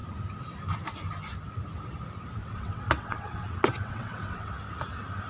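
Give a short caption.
A man chewing crispy fried chicken, with a few sharp crunches and mouth smacks.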